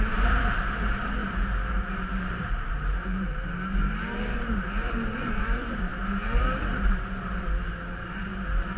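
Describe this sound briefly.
Snowmobile engine running under changing throttle, its pitch rising and falling, over a steady hiss and low rumble of wind on the microphone.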